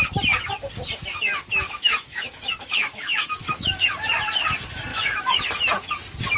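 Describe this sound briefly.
A flock of young chickens clucking and chirping as they feed.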